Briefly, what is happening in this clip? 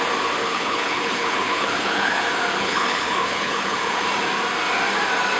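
Silence.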